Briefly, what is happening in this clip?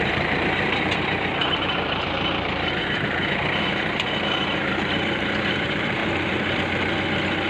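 Tractor engine running steadily as it pulls a seed drill sowing groundnut, with clatter from the drill's metal frame and chain drive, swelling louder a few times.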